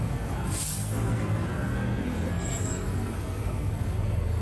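Street traffic with a large vehicle's engine running low and steady, and a short hiss of a bus's air brakes about a second in.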